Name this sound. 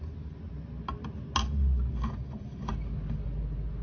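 waffle maker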